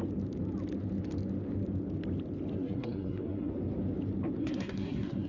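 The charter boat's engine running steadily with a low hum, with scattered short clicks over it.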